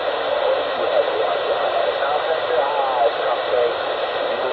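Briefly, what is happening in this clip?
Steady hiss under faint, unintelligible voices, sounding thin and tinny, as if heard through a small speaker.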